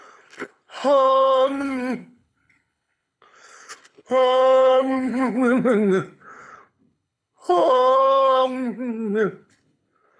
Old mans scream